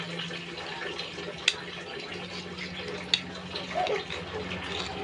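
Close-up eating noises: wet mouth sounds and a utensil picking at seafood, with two sharp clicks of the utensil about a second and a half apart, over a steady low hum.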